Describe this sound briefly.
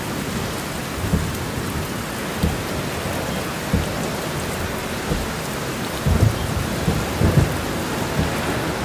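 Very heavy rain hitting the windshield and roof of a moving 2005 Subaru Forester, heard from inside the cabin as a dense, steady hiss with irregular louder surges and low thuds.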